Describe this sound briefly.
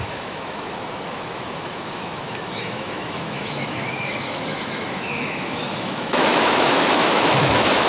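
Small songbirds singing a few short, fast, high trills over a low hiss.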